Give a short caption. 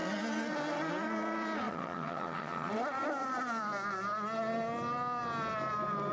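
A radio-controlled model racing boat's engine running at high revs across the water. Its pitch rises and falls again and again as the boat accelerates and turns.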